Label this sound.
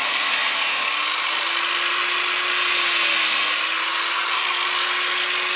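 scraping plywood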